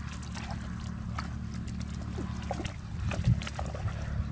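Boots squelching and splashing through wet mud, a run of short sharp wet slaps and sucks as a person wades and kicks, over a steady low hum.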